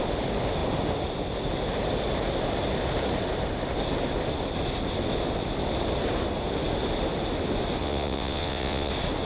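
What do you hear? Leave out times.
Loud wind rushing over the microphone on a triathlon bike descending at speed, with a steady high-pitched whine under it and a few faint knocks.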